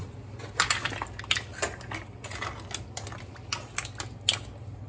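Metal spoon stirring a pan of seafood stew with mussels in it, giving irregular clicks and scrapes against the pan and shellfish, over a steady low hum.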